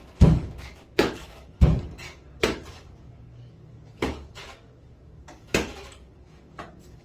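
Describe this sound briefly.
A string of irregular sharp knocks and taps on a hard tiled floor in a small room.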